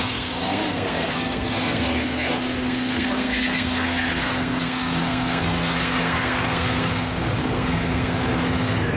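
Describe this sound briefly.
Electric pressure washer (jet wash) running while it sprays water, with a steady motor hum over the hiss of the jet.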